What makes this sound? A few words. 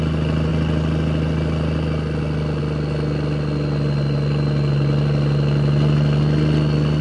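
engine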